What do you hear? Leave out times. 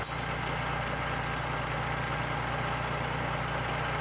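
Log truck engine idling steadily at an unchanging speed.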